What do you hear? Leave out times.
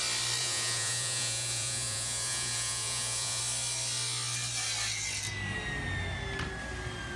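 Grizzly table saw running and ripping a thin strip of wenge, with a steady motor hum and a high whine.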